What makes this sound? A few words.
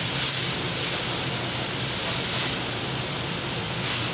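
wok frying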